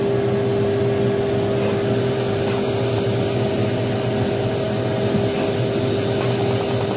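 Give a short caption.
Er:YAG skin-resurfacing laser system running during treatment: a steady machine hum with a held mid-pitched tone over a hiss.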